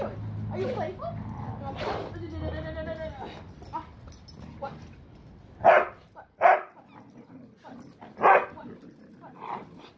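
A dog barking: three loud, short barks from about six seconds in, with a softer one near the end and higher pitched vocal sounds in the first few seconds.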